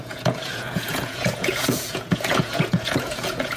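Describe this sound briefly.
Liquid being stirred in a plastic pitcher with a utensil, sloshing.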